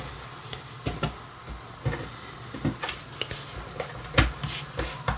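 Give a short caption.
Jigsaw puzzle pieces clicking and tapping as they are picked up and set down on a table, about eight light clicks spread out.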